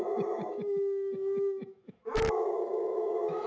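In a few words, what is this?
dog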